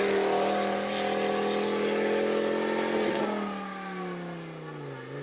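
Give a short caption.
Ford Focus ST hill-climb car's turbocharged five-cylinder engine revving hard up through the gears and easing off into hairpins, its pitch repeatedly climbing and dropping.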